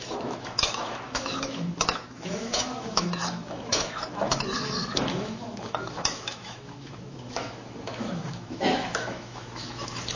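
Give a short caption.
Chopsticks and cutlery clicking and clinking against dishes and bowls at a meal table: a run of separate small clicks.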